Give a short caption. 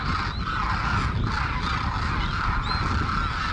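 A large flock of demoiselle cranes calling together, a dense, continuous chorus of honking calls.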